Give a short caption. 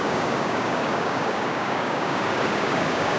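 Ocean surf of small waves breaking and washing up a beach.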